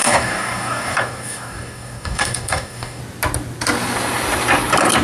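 Pioneer CLD-V850 LaserDisc player's disc tray ejecting: a scattering of faint mechanical clicks and ticks, with a quick cluster about two seconds in and a few more near the end.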